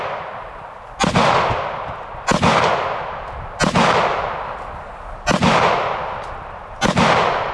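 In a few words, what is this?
pistol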